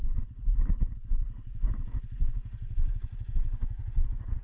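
Quad ATV's engine idling with a fast, even low putter, with a few knocks and footsteps on gravel close by.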